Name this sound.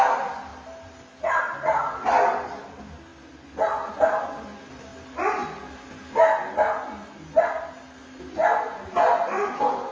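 dog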